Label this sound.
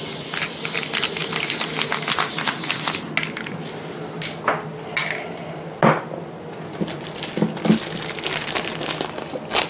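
spray paint can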